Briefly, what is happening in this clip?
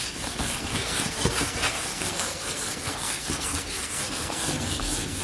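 Handheld eraser wiping marker ink off a whiteboard.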